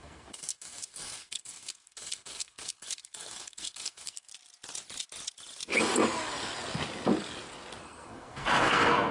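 Corrugated tin (sheet-metal) panel being cut with a handheld power tool: a fast, irregular string of sharp metal clicks and crackles. Near the end a tin sheet rattles loudly as it is handled.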